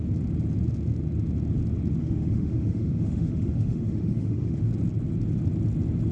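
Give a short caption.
Steady low drone of a Boeing 737 Next Generation's CFM56-7B turbofan engines and rushing airflow, heard inside the cabin shortly after takeoff.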